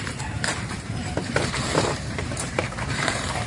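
Soft, irregular rustling and small crackles of ash gourd leaves being handled as their tough veins are pulled off by hand.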